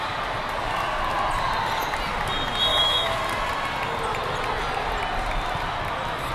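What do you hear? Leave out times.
Hubbub of a busy multi-court volleyball hall: many overlapping voices of players and spectators, with volleyballs being hit and bouncing, and short high-pitched squeaks now and then.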